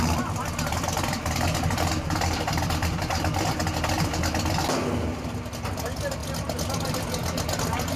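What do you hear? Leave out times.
A car engine running steadily with people talking around it.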